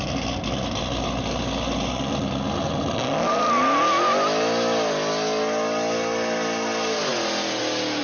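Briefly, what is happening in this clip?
Chevrolet TrailBlazer engine revving hard during a burnout, the rear tyres spinning in their own smoke.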